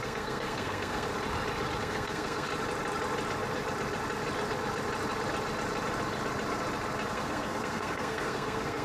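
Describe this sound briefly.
AŽD 71 level-crossing warning bell, a classic electric bell, ringing continuously with rapid strokes while the crossing is closed.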